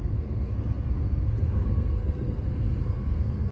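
Steady low rumble of a truck driving on the road, engine and tyre noise heard from inside the cab. It cuts off abruptly near the end.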